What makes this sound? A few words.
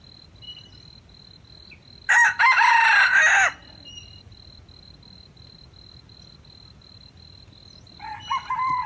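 rooster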